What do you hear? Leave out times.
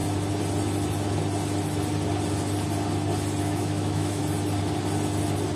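Beko front-loading washing machine running its wash cycle: a steady motor hum as the drum turns the load through water.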